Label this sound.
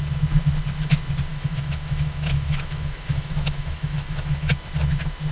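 mouse clicks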